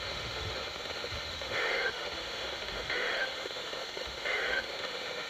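Three short Emergency Alert System SAME data bursts, the end-of-message signal, each a brief warbling two-tone chirp about a second apart, over a steady hiss of radio noise.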